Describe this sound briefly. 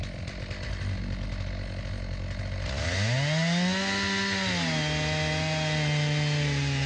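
Chainsaw in an Alaskan chainsaw mill ripping an ash log lengthwise into a board.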